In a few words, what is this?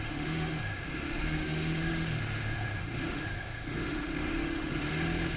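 dirt bike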